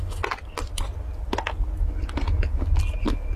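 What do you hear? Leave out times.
A person biting and chewing food close to the microphone, with many short, sharp wet mouth clicks, over a steady low hum.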